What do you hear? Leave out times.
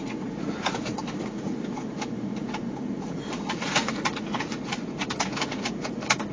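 Scattered plastic clicks and light rattles as a dashboard trim panel and its wiring-harness connectors are handled and unplugged, over a faint steady hum.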